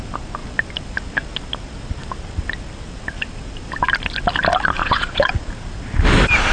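Water dripping and plinking close to a camera at the water's surface, a scatter of small drops at first, then a busier run of small splashes and bubbles as a hand moves in the water, and a louder splash near the end.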